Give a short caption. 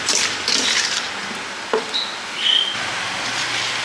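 Spoon scraping and tossing cut fruit in a stainless steel bowl, with scattered clatters and a few short high squeaks.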